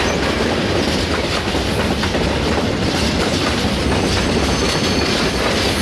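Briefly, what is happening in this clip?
Open freight wagons rolling past close by: a steady rumble of steel wheels on the rails with clicks as the wheels pass over the rail joints.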